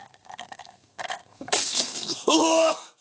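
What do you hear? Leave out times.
A man sucking a blended burger-and-fries mush up a straw.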